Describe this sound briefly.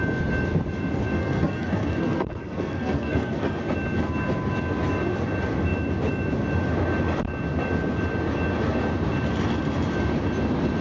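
Freight train cars rolling past at track speed: a steady rumble of steel wheels on rail. Two thin, steady high-pitched tones run over it throughout.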